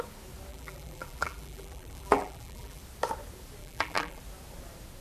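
Hard plastic clicking and knocking as a screwdriver presses the locking-ring tab in a ducted vacuum hose handle and the hose end and ring come free. There are a handful of short, sharp clicks at uneven intervals, the loudest about two seconds in.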